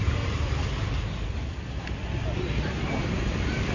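Steady low rumble of vehicle and street noise, with no sharp events.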